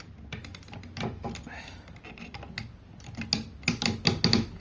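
Hard plastic parts of a Takara Masterpiece MP-36 Megatron figure clicking and clacking as its hinged panels and joints are folded back by hand. The clicks are irregular, with a quick run of louder ones about three and a half to four and a half seconds in.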